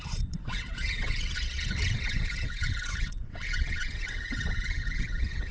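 Wind buffeting the microphone in a steady low rumble, over the whirr of a spinning reel being cranked while a hooked redfish is fought on the line.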